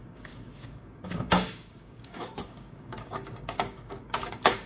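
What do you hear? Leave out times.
TTMC NS-01 hand nibbler shears snipping through sheet steel: a sharp metallic click with each squeeze of the handles, coming irregularly.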